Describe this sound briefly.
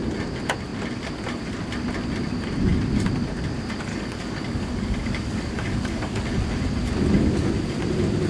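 Steady rain falling, with drops ticking on nearby surfaces, under rolling thunder.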